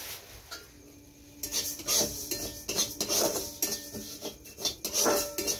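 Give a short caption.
A metal spatula clanking and scraping against a metal wok as noodles are stir-fried: a quick, uneven run of knocks and scrapes, the wok ringing briefly after the harder strikes.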